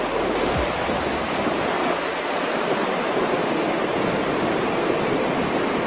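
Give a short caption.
Steady wash of sea surf breaking on a beach, an even rushing noise with no rise and fall of single waves standing out.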